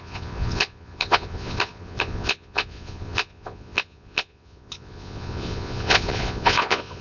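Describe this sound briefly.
Kitchen knife chopping mushroom stems on a wooden cutting board: irregular sharp knocks of the blade striking the board.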